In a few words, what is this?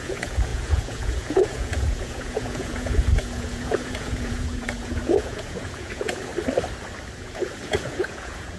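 kayak paddle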